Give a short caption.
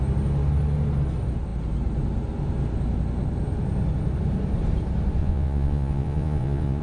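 Inside a moving double-decker bus: its diesel engine droning low and steady along with road and cabin noise, the engine note shifting now and then as it changes speed.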